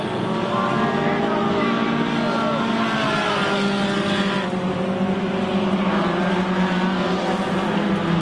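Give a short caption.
Several small hatchback stock cars racing on a dirt oval, engines revving up and down in overlapping notes as they pass.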